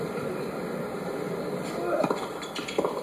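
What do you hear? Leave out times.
Television tennis broadcast sound picked up from the TV's speaker.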